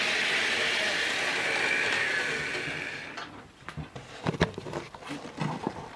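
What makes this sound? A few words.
model train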